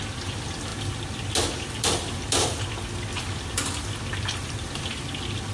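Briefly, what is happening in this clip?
Steady roar of a commercial gas wok range and its extraction, with liquid simmering in the woks.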